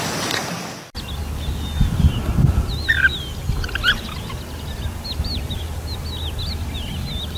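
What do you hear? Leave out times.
Wild birds calling in short, clipped chirps, some single and some in quick runs of three or four.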